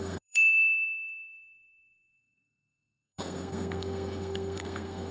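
A single bright bell-like ding that rings out and fades over about two seconds, heard in dead silence cut between two stretches of steady low humming background.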